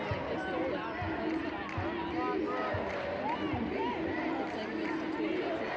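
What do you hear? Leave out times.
Arena basketball game heard from courtside: steady crowd chatter with a ball bouncing on the hardwood and sneakers squeaking.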